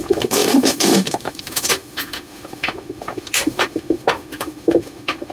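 Irregular clicks, taps and scrapes as a ribbed plastic dust-collection hose is handled and fitted to a jointer's dust port, with no machine running.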